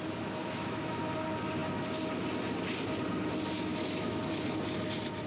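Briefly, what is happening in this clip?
Freight train of tank cars and covered hoppers rolling past: a steady, loud rumble of steel wheels on rail, with faint steady ringing tones and scattered light clicks over it.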